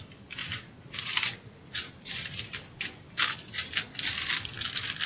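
Small plastic bags of diamond-painting drills crinkling as they are handled and sorted, in faint, short, irregular bursts.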